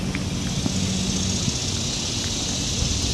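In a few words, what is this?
insects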